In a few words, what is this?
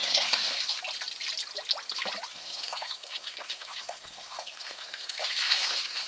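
running water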